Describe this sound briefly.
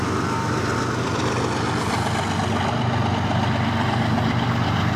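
BNSF diesel-electric freight locomotives running past with a steady engine drone over the rumble of rolling wheels on rail.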